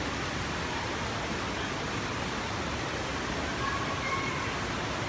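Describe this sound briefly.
Steady rushing of water pumped over the ramp of an indoor standing-wave surf machine.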